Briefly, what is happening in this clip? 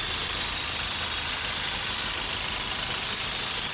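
Toyota 22RE 2.4-litre four-cylinder engine idling steadily, with a fast, even ticking and clicking on top of the running. The ticking is the fuel injectors at work.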